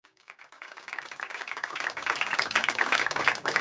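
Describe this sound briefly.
Audience applauding.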